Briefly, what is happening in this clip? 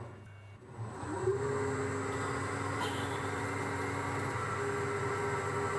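Boxford metalworking lathe running, a steady whine over a low hum.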